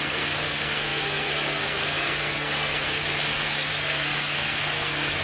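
Steady rushing roar of the Rain Vortex, the indoor waterfall at Jewel Changi Airport, pouring from the glass dome into its basin, with a steady low hum beneath.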